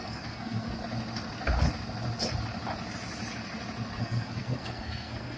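Automated side-loader garbage truck idling while its hydraulic arm grabs a wheeled trash cart and starts to lift it. A single loud knock comes about one and a half seconds in.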